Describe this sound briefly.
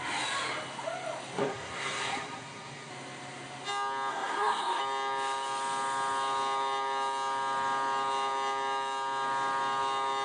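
CNC mill cutting a clear plastic chess piece under flood coolant.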